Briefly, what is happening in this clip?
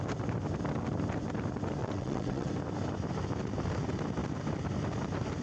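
Boat motor running steadily under way, with strong wind buffeting the microphone.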